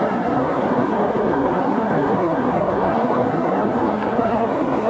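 Steady cabin noise of a Boeing 707 airliner in flight: an even rush of airflow and jet-engine noise heard from inside the passenger cabin.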